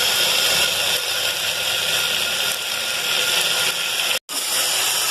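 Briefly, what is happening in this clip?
Shallots and tomato frying in oil in an earthenware pot, sizzling steadily.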